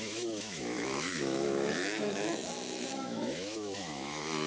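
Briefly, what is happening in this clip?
Motocross bike engine revving, rising and falling in pitch several times as the throttle is opened and closed.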